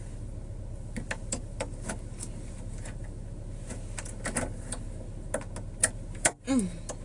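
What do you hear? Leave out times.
Scattered small plastic clicks and rattles of a camera holder being fitted up at a car's sunroof, over a steady low hum in the car cabin.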